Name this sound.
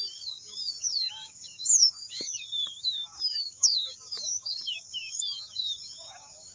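seedeater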